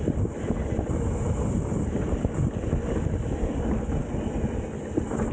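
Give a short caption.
Wind buffeting the microphone over the rumble and rattle of a mountain bike riding fast along a dirt singletrack, with small knocks from bumps in the trail.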